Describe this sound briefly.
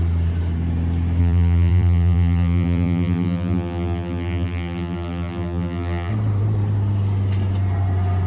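Engine of a turbocharged Nissan 240SX (S13), heard from inside the cabin.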